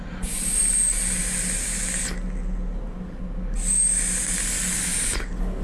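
Vapor Giant Mini mechanical mod and rebuildable atomizer being vaped: two hissing pulls of about two seconds each, the second starting about three and a half seconds in, each with a thin high whistle.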